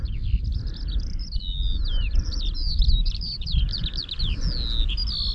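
A small songbird singing a long, unbroken run of quick, high chirping and warbling notes that slide up and down, over a low steady wind rumble on the microphone.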